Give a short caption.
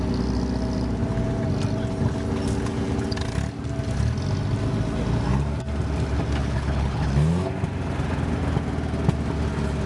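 Off-road 4x4 engines running steadily.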